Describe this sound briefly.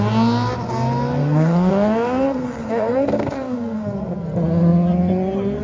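Car engines accelerating hard in a street drag race, their pitch climbing in steps with each gear change.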